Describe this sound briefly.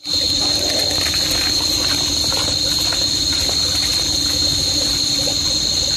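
A steady high-pitched insect drone.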